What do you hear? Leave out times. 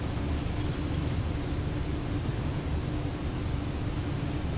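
Steady rumbling background noise with a constant low hum, the recording's noise floor while the narration pauses.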